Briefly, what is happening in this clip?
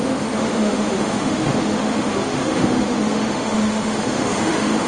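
Upright vacuum cleaner running steadily: an even rushing noise with a steady hum underneath.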